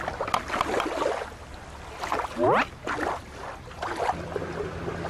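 Small splashes and clicks as plastic toy animals are handled and set down in shallow water, with a rising squeak about two and a half seconds in.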